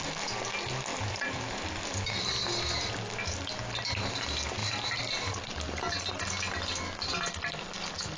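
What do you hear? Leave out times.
Battered shrimp deep-frying in tempura oil.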